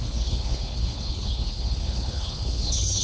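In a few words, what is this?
insects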